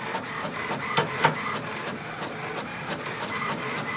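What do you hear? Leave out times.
HP Envy 6455e inkjet printer printing its colour welcome page: the print-head carriage runs back and forth with a steady train of regular mechanical clicks as the sheet feeds out.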